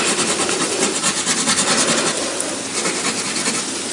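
Black wax crayon rubbing across paper as an area is coloured in solid: a faint, steady scratching of rapid strokes.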